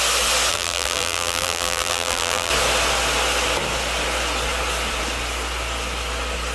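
Hot water hitting caramelized sugar in a pan, a loud steady sizzling hiss that eases off a little after the middle. The sugar is being loosened with water to make the caramel syrup for a pudding.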